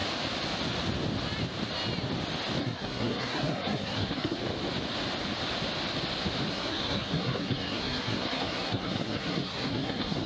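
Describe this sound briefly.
Rough surf breaking on a beach, a steady rushing wash, with wind buffeting the microphone.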